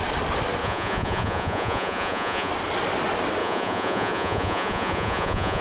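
Steady rush of wind on the microphone over choppy sea water, with a few low wind buffets. Near the end a pitched sound with several tones starts, louder than the wind.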